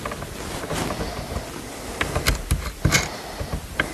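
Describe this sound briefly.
Small metal clicks and knocks as a steering column lock plate compressor tool is loosened with a wrench and unthreaded, releasing pressure on the lock plate.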